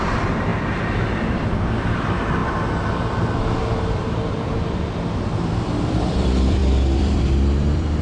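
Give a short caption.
Road traffic.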